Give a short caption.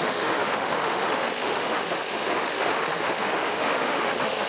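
Small motorbike engine running steadily while riding along a dirt track, mixed with a rushing noise.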